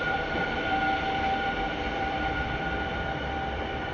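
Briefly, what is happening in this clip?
Öresundståg electric multiple unit passing close by.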